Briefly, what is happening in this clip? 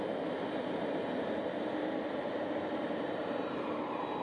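Boeing 767 twin jet engines running at low taxi thrust, a steady whine and rush as the airliner turns onto the runway.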